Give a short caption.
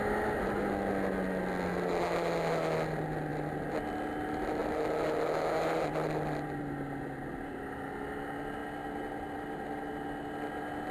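Yamaha FZR1000 inline-four engine running while riding at road speed.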